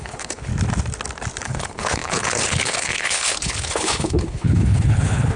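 Plastic bag crinkling as ground tiger nuts are poured and shaken out of it into a filter cup, with a denser hiss of pouring granules for about two seconds near the middle.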